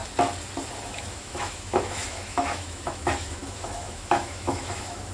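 Spatula stirring and scraping a thick onion-tomato masala in a frying pan: about a dozen short scrapes, roughly two a second, over a faint sizzle.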